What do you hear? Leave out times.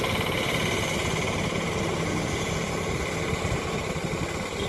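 Road traffic passing close by.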